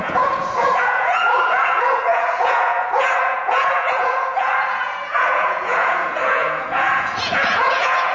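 A dog barking almost without pause, several barks a second, as it runs an agility course, with a person's voice calling over it.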